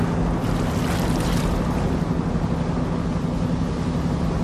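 Small motorboat's engine running steadily, a low even hum, under a hiss of water and wind.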